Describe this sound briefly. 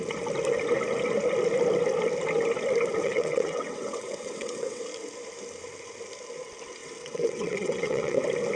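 Scuba diver's own breathing through a regulator underwater.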